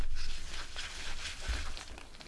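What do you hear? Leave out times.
Rubbing, scraping and small clicks of hands working on the parts of a disassembled phone, with dull knocks on the work surface.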